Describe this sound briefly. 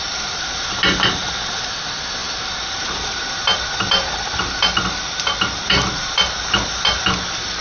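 An omelet frying in a pan with a steady sizzle.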